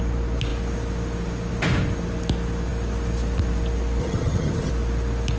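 Steady low electrical hum of the recording, with a few light, sharp clicks spread through it and a brief scratchy rustle about two seconds in.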